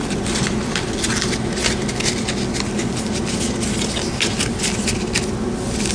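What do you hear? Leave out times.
Trading cards in plastic holders and sleeves being handled and shuffled through in the hands, making scattered faint clicks and light rustling.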